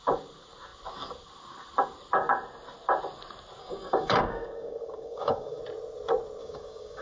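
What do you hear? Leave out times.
Wooden pitman arm pieces for an Oliver 356 sickle mower knocking and clacking against the mower's iron crank fitting and against each other as they are worked into place by hand for a test fit.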